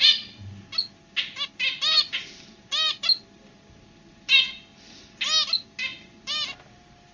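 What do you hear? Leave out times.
Zebra finch calling over and over.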